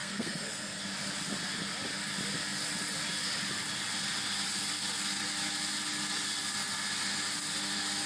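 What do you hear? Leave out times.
Valtra tractor's diesel engine running under load while an Elho disc mower-conditioner cuts grass: a steady engine hum under a dense high whirring hiss.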